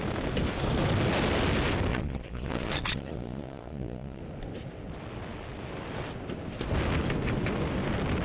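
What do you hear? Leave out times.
Wind buffeting the camera's microphone under an open parachute canopy: a loud, rushing noise that swells and eases.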